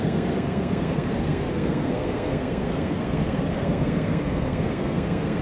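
Rushing water of river rapids and falls: a steady, unbroken rumble.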